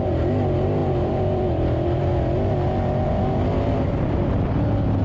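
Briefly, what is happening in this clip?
GM 602 crate V8 of a dirt-track Sportsman race car, heard from inside the cockpit at racing speed.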